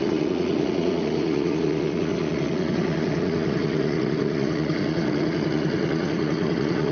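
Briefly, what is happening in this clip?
A Ferrari Enzo's V12 accelerating away, with more cars passing, the pitch of the engine rising and falling.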